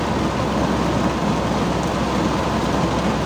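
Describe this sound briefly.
Steady rain falling on the roof and windshield of a 2010 Kia Cerato, heard from inside the cabin as an even, unbroken hiss.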